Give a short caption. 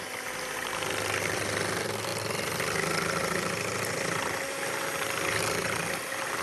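Electric hand mixer running steadily, its beaters whisking a glass bowl of liquid chocolate cream. The cream is being beaten until it turns creamy.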